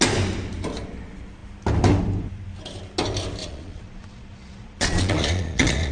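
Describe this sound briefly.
Stick arc welding.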